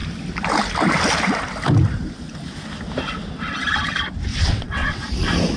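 Water splashing and sloshing against a small boat's hull as a hooked pike is played close alongside, with one heavy thump about one and a half seconds in.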